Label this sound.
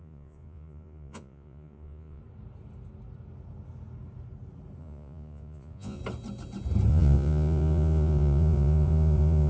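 excavator engine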